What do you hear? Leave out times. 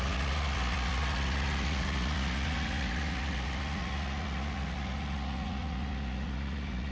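Yanmar YT235 compact tractor's three-cylinder diesel engine running steadily at low speed as the tractor drives slowly around.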